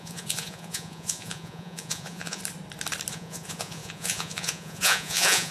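Milka chocolate bar wrapper crinkling and crackling as it is peeled open by hand, in small irregular crackles, with a louder burst of crinkling near the end.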